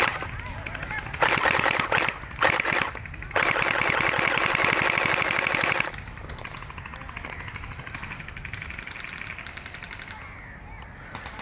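Hydro Strike Pulsar Pro gel blaster firing rapid full-auto bursts: one ends just after the start, then three more follow, the last about two and a half seconds long.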